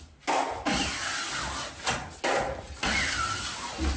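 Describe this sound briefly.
Steel drywall taping knife spreading and scraping joint compound along a drywall seam and off a mud pan.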